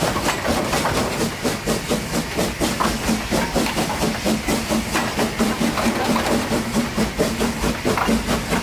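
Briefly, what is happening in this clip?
Steam locomotive working a loaded coal train, its exhaust chuffing in a steady rhythm.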